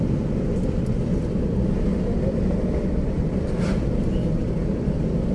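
Steady low rumble of a car driving at road speed, with tyre, engine and wind noise heard from inside the cabin.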